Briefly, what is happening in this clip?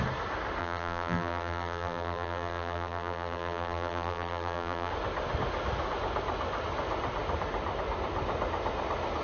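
Caterpillar crawler bulldozer's diesel engine running under load, its steel tracks clattering as it pushes snow, growing louder as the machine comes closer.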